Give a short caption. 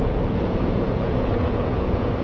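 Steady drone of a semi-truck's diesel engine and road noise while driving, holding an even level throughout.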